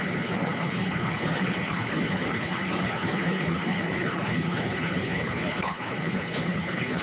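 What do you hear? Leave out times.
Steady roar of a commercial wok range's gas burner, with oil frying in the wok. A few sharp metal clinks come from the strainer and ladle against the wok.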